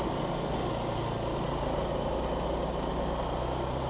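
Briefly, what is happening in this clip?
2014 Linhai Big Horn 400 UTV's single-cylinder engine running steadily as the machine drives along.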